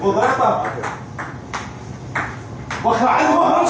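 Table tennis rally: the ping-pong ball clicking off the bats and the table about three times a second, with men's voices over it early on and near the end.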